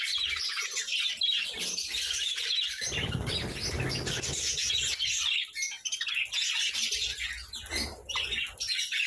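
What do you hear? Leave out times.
A flock of budgerigars chirping, warbling and squawking together in a dense, continuous chatter while they feed.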